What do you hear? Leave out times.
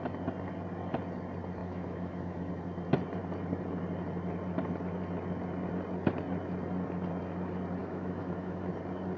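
Vehicle engine running steadily while travelling.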